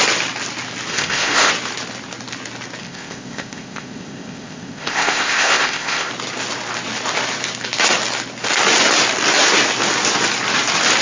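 Clear plastic packaging bag crinkling as hands handle and pull it open. It comes in bursts, with a quieter lull in the middle and the loudest crinkling about eight and a half seconds in.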